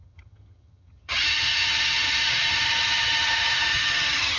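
Small cordless electric screwdriver driving a screw through a plastic camera bracket into a pre-drilled hole in wood, a steady whine that starts about a second in, runs for about three seconds and stops suddenly. The screw goes in easily because the hole was pre-drilled. A few faint clicks of handling come before it starts.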